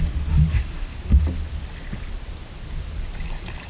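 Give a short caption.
Water lapping against the hull of a small flats skiff drifting across a shallow marsh, a low uneven rumble with soft swells.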